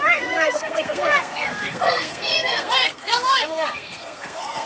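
Many voices shouting and calling over one another, some high-pitched, with no single clear speaker: spectators, coaches and players calling out during play at a youth soccer match.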